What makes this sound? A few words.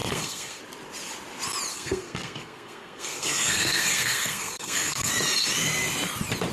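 electric drill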